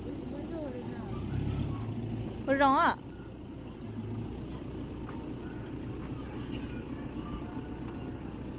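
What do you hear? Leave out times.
Pickup truck engine running at idle, a steady low drone with a couple of brief swells, under people talking nearby.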